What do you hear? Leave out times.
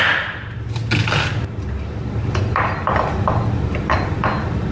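Large kitchen knife cutting through a whole onion and knocking on a wooden cutting board: a few separate chops.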